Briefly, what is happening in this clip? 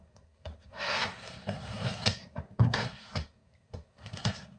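Hands opening a taped cardboard shipping box: scratchy tearing and rubbing of tape and cardboard in irregular stretches, with a few sharp knocks of the box against the table.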